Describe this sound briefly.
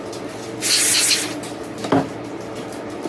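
Small parts and hand tools being handled while stripping down a Makita TD171D impact driver.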